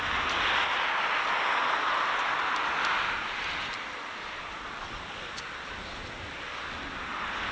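Distant jet engine noise from a Boeing 737-800's CFM56 engines on the runway for takeoff: a steady rush that swells over the first few seconds, eases off around the middle and builds again near the end.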